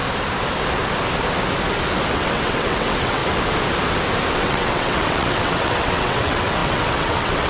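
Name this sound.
stream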